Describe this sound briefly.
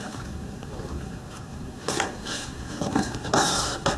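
Origami paper being folded and creased by hand: faint, irregular rustling and crinkling, with short scrapes as fingers press and slide along the folds.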